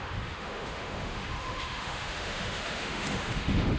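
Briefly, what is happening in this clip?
Wind buffeting a small action-camera microphone over the steady rumble of city street traffic.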